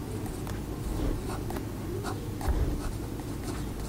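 Pen writing on paper: a run of short scratchy strokes as words are written out, over a steady low background hum.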